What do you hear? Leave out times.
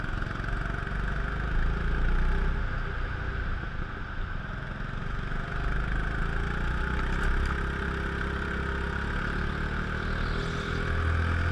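A go-kart heard from a camera mounted on the kart while it laps: its engine running steadily, over a constant hiss.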